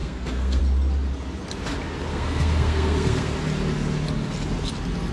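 Low rumble of a vehicle engine that swells and fades twice, with a few light clinks of cutlery.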